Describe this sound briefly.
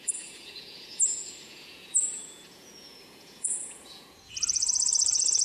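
Chipping sparrow calling and singing: a few high single chip notes, spaced farther apart as they go.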